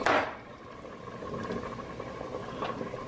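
Chopped carrots and celery scraped off a plastic cutting board and dropping into a pot of soup, with one sharp knock under half a second in. After that it goes quieter, with a faint steady background and a single light click.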